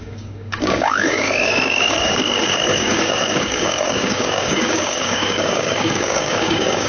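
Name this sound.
hand mixer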